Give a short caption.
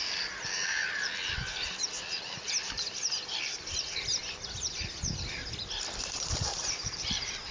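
Dense chorus of many birds calling at once, a continuous stream of quick high-pitched chips and chatter, with occasional low rumbles underneath.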